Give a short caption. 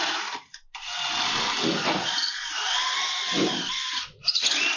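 Handheld power drill boring into the steel body of a TL-15 rated safe, running in stretches with a few brief stops.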